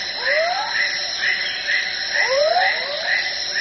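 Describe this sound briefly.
Night-time chorus of calling animals: steady high insect drones.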